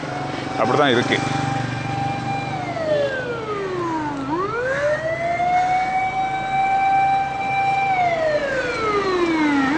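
Ambulance siren wailing on a slow cycle: a long held note that glides down over a couple of seconds, then sweeps quickly back up, twice.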